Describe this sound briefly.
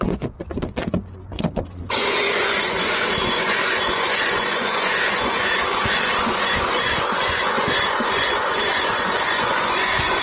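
Electric drill spinning a wire brush attachment against gas grill grates.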